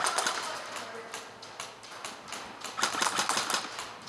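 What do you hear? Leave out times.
Airsoft guns firing in rapid bursts of sharp clicks.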